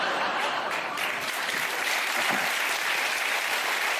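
Studio audience applauding, a steady wash of many hands clapping.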